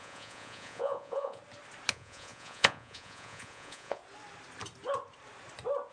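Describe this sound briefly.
A dog barking in short single barks and pairs, about eight in all, with a few sharp knocks of the cleaver and meat on a wooden chopping block between them.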